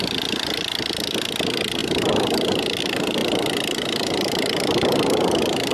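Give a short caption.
A fishing boat's outboard motor running steadily as the boat pushes through the shallows, with the wash of small breaking waves around it.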